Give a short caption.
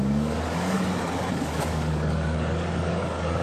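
Toyota Land Cruiser LJ77's turbo-diesel engine revving in several short bursts.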